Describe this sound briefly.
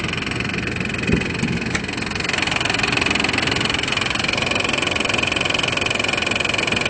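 A 1995 Honda Passport's Isuzu-built 3.2 V6 idling with a knocking, ticking racket, which the owner thought was an exhaust leak but fears may be much worse, such as a lifter tick.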